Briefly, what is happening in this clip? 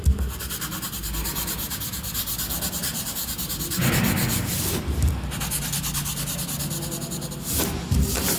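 Coloured pencil shading lightly across drawing paper.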